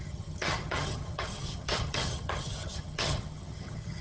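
Chalk writing on a blackboard: a series of short, sharp strokes and taps, about seven in three seconds, as the words are written out.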